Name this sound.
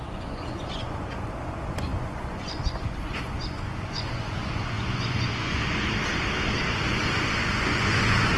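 road traffic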